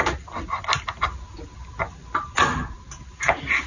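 Spring-loaded automatic centre punch pressed against the side of a wooden workbench, firing once with a hard click about two and a half seconds in. Its release leaves a dimple. A few faint ticks of handling come before it.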